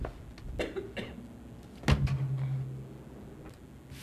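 Knocks and bumps from people moving at the board table, picked up by the table microphones. Three light knocks are followed about halfway by a louder thump and a low hum that lasts about a second.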